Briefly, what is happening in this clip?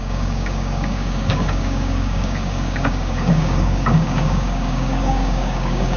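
JCB 3DX backhoe loader's diesel engine running steadily while the backhoe digs soil, with a few sharp knocks from the bucket and arm.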